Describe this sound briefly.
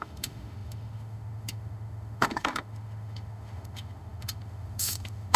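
A ratchet and Torx socket clinking and scraping against metal as they are worked onto a serpentine belt tensioner bolt: scattered, irregular sharp clicks and clanks over a low steady hum.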